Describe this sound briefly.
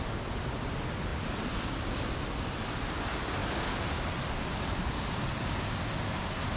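Rough sea surf, a steady rush of waves with wind buffeting the microphone.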